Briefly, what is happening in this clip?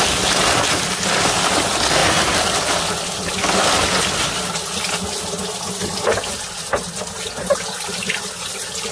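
Water running and splashing.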